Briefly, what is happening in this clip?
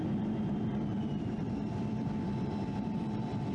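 Inside a jet airliner's cabin during the landing rollout.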